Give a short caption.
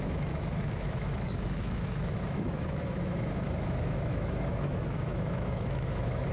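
Go-kart engine running hard under racing load, close up from a camera mounted on the kart, with other karts' engines around it; loud and steady throughout.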